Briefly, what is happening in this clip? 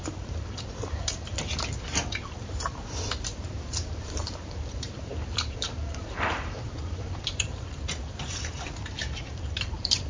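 People eating from a shared metal tray: spoons clinking and scraping against the tray, with chewing. It comes as many short, irregular clicks over a steady low hum.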